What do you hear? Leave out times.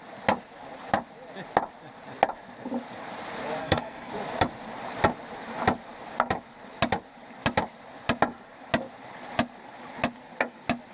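A rocky stream running steadily.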